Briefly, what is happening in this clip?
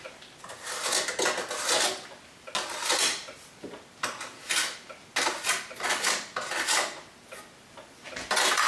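A hand working inside a black steel stove pipe, rubbing and scraping against the metal.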